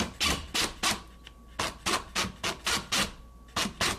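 A cordless screw gun driven in short bursts, about three a second, turning the adjustment screw of an adjustable electrical box to draw the box forward flush with the backsplash.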